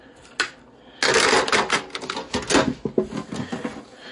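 Hands handling plastic packaging and the tin's contents: a single click, then about three seconds of crinkling, clicking and rattling.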